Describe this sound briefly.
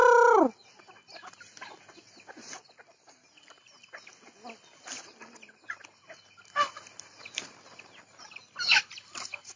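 A flock of chickens and junglefowl clucking and calling, with scattered high chirps.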